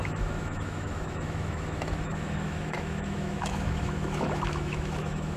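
Steady low hum from the bass boat, with a few faint splashes and taps about three and four and a half seconds in as a barely hooked smallmouth bass thrashes at the side of the boat.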